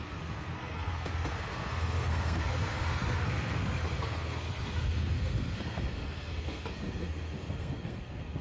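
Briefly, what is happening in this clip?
Seto-Ohashi Anpanman Torokko diesel train passing close by: a steady low engine hum with wheels clacking over rail joints.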